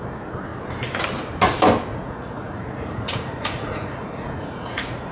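Scattered clicks and knocks on a tabletop, the loudest about one and a half seconds in, as a hot glue gun is put down and paper is handled.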